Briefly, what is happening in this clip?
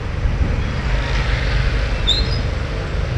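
Street ambience: a steady low rumble of traffic.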